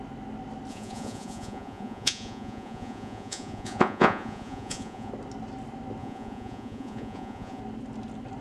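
A few sharp clinks of kitchen utensils against a stainless steel stockpot and glass, the loudest a ringing pair about four seconds in, over a steady low hum; then a metal ladle stirring the pot of pozole.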